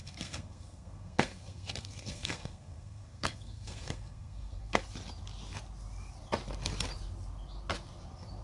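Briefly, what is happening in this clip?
Used triangular detail-sander pads, clogged with stripped paint, dropped one after another onto a pile on a concrete floor: a string of irregular soft papery slaps and rustles.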